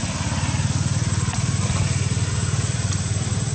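An engine running steadily, with a thin high steady whine above it and a single sharp click about one and a half seconds in.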